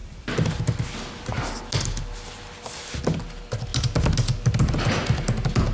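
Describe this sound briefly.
Typing on an Acer laptop keyboard.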